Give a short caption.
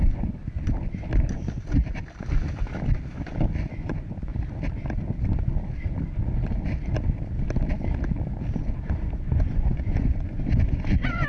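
A horse's hoofbeats at speed on grass, under a steady rumble of wind buffeting the microphone.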